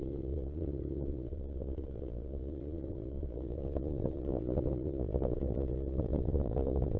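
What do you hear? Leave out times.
Honda NC700's parallel-twin engine running under way, its pitch climbing in short stretches with the throttle, over a steady clatter of knocks from riding a rough dirt track.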